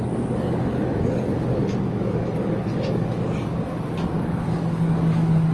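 Steady road traffic noise from a highway, with one vehicle's drone growing louder over the last couple of seconds.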